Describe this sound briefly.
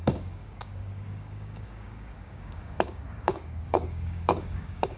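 Hatchet chopping into a fallen tree branch.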